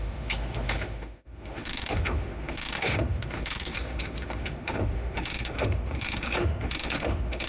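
Hand ratchet clicking in short back-and-forth strokes, tightening a bolt on a truck's front brake caliper. The clicks come in repeated quick bursts, with a short pause about one and a half seconds in.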